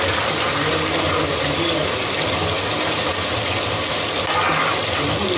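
Gongura chicken liver curry simmering and bubbling in a metal kadai while a metal spoon stirs it, with one sharp clink of the spoon against the pan about four seconds in.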